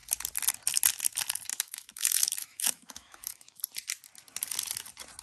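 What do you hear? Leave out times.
Foil wrapper of a Pokémon Shining Fates booster pack crinkling and tearing as it is worked open by hand, a dense run of short crackles with a couple of brief lulls.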